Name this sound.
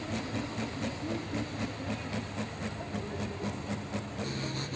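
tractor engine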